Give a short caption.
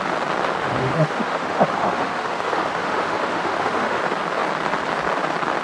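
Heavy rain falling steadily in a downpour, an even hiss that does not let up.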